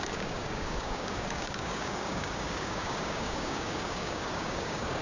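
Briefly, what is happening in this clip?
Small mountain creek rushing steadily over little cascades and rocks, close to the microphone.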